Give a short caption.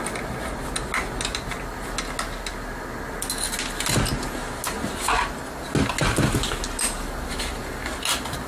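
Small screwdriver working screws out of the plastic handle and cover of a Sony PMW-EX1 camcorder: scattered light clicks and taps.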